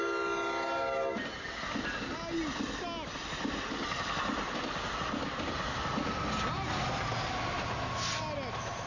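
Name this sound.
passenger train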